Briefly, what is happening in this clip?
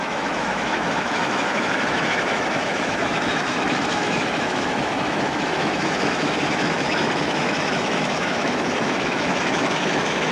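A diesel-hauled passenger train running through a station, with steady engine and wheel noise and a faint whine rising in pitch.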